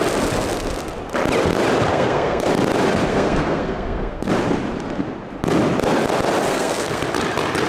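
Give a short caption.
Aerial fireworks show: a dense, continuous barrage of shells and multi-shot cakes launching and bursting.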